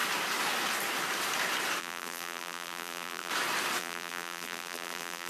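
Steady rain falling, with scattered small drop ticks.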